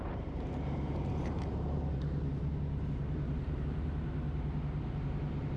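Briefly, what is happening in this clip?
Small fishing boat's engine running steadily while under way, a constant low drone with water and wind noise over it.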